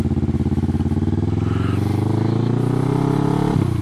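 Kawasaki ER-6n's 649 cc parallel-twin engine accelerating, its pitch rising steadily. Near the end it drops briefly, as on an upshift, then climbs again.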